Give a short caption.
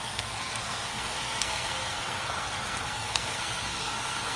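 Hot oil sizzling hard as strands of gram flour batter are pressed into it from a sav maker to fry karappusa.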